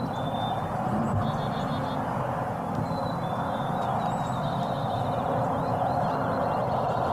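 Songbirds chirping and trilling in spring woods: quick runs of short repeated notes and brief rising and falling whistles, over a steady hiss that is louder than the birds.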